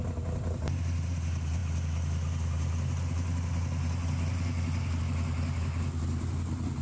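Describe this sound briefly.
Big-block Ford V8 of a trophy-truck-style Ford Ranger running steadily at idle, a low, even engine note with no revving.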